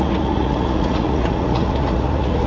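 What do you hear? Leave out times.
Motorhome engine and road noise heard from inside the cab while it drives slowly, a steady low rumble.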